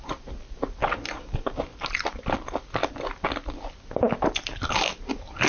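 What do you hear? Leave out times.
A person biting and chewing dessert food: a dense, continuous run of small crunchy bites and mouth sounds.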